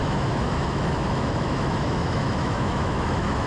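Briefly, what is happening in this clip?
An aerobatic plane's piston engine and propeller run steadily under heavy wind rush.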